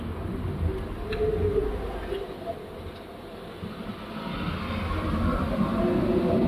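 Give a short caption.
Road and tyre noise heard from inside a car.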